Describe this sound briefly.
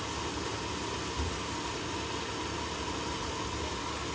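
A homemade band sawmill running steadily, a constant machine noise with a faint steady whine.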